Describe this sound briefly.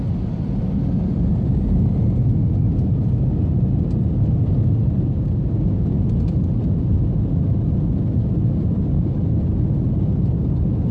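Airbus A320-family airliner's jet engines heard from inside the cabin during the takeoff run.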